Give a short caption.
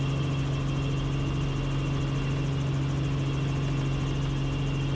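Helicopter in flight: a loud, steady engine and rotor drone with a deep hum and its overtone.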